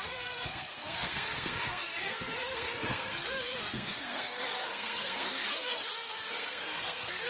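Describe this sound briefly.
Several 1/8-scale nitro RC buggies' small two-stroke glow-fuel engines revving on and off the throttle around a dirt track. The result is a chorus of high, wavering whines that rise and fall as the cars accelerate and brake.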